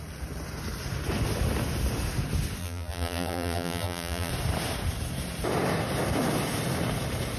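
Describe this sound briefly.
Water poured from a plastic bottle onto a campfire's hot embers, hissing and sizzling into steam as the fire is put out. The hiss swells in several surges as more water hits the coals.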